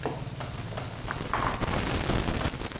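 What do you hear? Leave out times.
A spatula stirs thick chili sambal paste frying in a stainless steel pot, scraping through it over a low sizzle.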